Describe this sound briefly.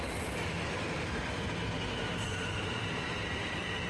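Bombardier Toronto Rocket subway train entering the station.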